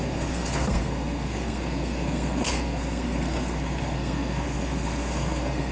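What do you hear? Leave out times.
Scattered knocks, taps and scrapes of a large cardboard shipping box being handled and opened.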